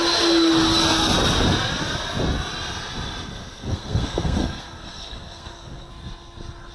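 Electric ducted fan of a 105 mm RC J-10 jet running on an 8S motor, whining loudly as it makes a low pass: the sound swells to a peak about a second in, sweeps in pitch as the jet goes by, then fades as it flies away.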